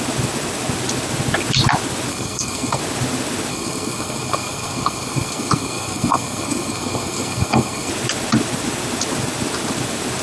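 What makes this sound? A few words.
computer keyboard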